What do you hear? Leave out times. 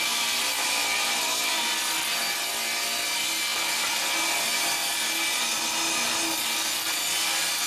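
Table saw ripping a long sheet of OSB lengthwise: a steady, loud whine of the blade cutting through the board.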